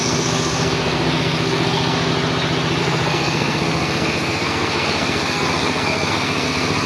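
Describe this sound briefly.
Band sawmill's power unit running steadily with an even hum while no log is being sawn.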